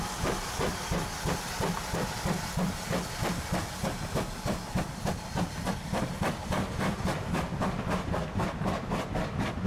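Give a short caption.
Steam locomotive starting away: a steady hiss of steam.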